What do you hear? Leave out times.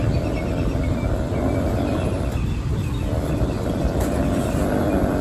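Outdoor garden ambience: a steady low background rumble.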